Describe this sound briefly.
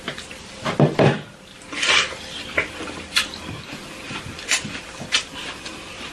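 Close-miked eating sounds: a metal fork clinking and scraping against a glass bowl of whipped cream, with wet bites and chewing of juicy fruit. Scattered sharp clicks and knocks.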